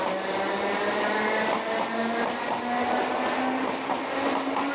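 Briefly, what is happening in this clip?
Class 8300 DART electric multiple unit accelerating away from the station, close by. Its electric traction whines in several tones that rise steadily in pitch, and its wheels click over the rail joints, often in pairs.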